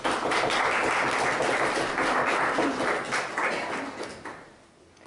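Audience applauding, a dense patter of many hands clapping that begins just after the start and dies away about three and a half to four and a half seconds in.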